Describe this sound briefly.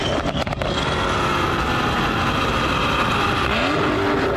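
Porsche 911 Carrera 4S (991.2) twin-turbo flat-six with a full Fi aftermarket exhaust, accelerating hard in several runs. Each pull rises in pitch and drops sharply at an upshift.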